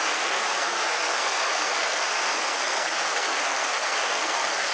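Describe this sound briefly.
Steady rush of wind and road noise at a motorcycle-mounted camera while riding at road speed, with no clear engine note over it.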